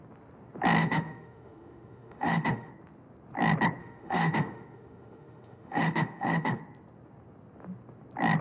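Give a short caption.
A frog croaking.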